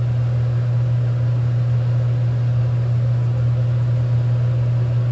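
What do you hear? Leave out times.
A steady low mechanical hum.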